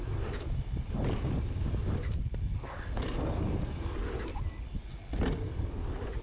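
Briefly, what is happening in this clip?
Wind buffeting an action camera's microphone as a mountain bike rides fast down a dirt trail and over dirt jumps, a steady low rumble with frequent sharp knocks and rattles from the bike and tyres on the dirt.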